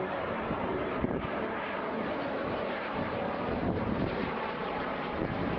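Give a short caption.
Fighter jet flying overhead: loud, steady jet engine noise.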